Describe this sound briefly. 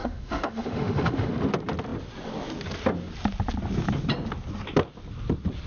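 Handling noise from a hard plastic rifle case being opened: a series of sharp clicks and knocks from its latches and lid, with rubbing and bumping as gear is moved.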